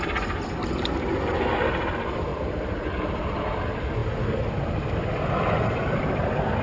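Steady low rumbling wind noise on the action camera's microphone.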